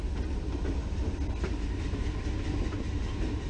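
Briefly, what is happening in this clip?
Diesel locomotive running along jointed track: a steady low rumble and engine drone, with the wheels clicking over rail joints at uneven intervals.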